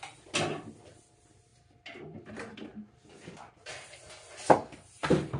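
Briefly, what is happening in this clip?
Several sharp knocks with rubbing and scraping in between, as a wire-pulling fish rod and a thick 6/3 electrical cable are pushed and pulled over a pipe and the ceiling joists.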